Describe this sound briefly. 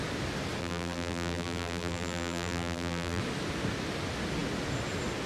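Steady rush of a river flowing through a rocky glen, with faint high-pitched chirps now and then.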